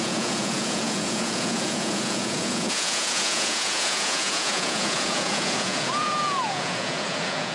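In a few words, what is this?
jet engine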